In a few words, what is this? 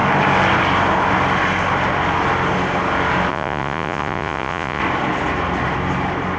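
wood chipper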